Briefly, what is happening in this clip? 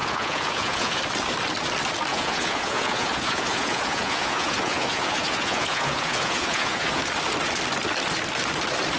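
Hailstorm: a dense, steady clatter of hailstones pelting down on a wooden deck and the ground around it.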